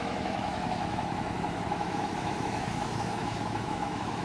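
A road vehicle's engine running steadily, with street traffic noise.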